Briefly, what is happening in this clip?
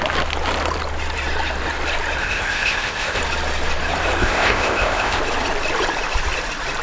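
Gentle sea water lapping and trickling against a stony shoreline.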